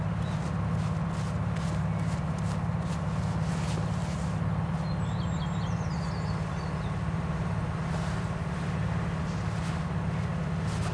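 Gloved hands scraping and digging in loose, dry field soil, with soft scratchy strokes early on and again near the end, over a steady low drone. A few brief bird chirps come about four and a half seconds in.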